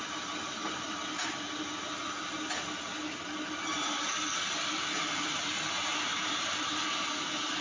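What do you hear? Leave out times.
A large vertical band saw running, its blade hissing steadily through sonokeling (Indian rosewood) logs as they are ripped lengthwise, over a low hum.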